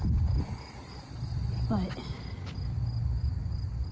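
Insects in weedy summer grass making a steady, high-pitched drone, over a low rumble, with one thump just after the start.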